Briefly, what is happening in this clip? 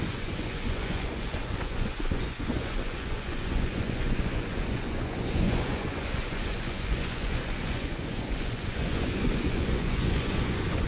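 Continuous rushing hiss of skis sliding over snow, mixed with wind buffeting the microphone, swelling and easing in level.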